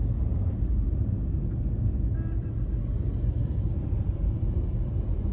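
Steady low road rumble of a car driving, heard from inside the cabin: engine and tyre noise.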